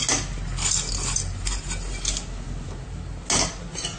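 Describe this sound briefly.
Plastic slotted spatula stirring and scraping fried gram as it roasts in a black kadai: dry dal rattling and scraping against the pan in quick strokes.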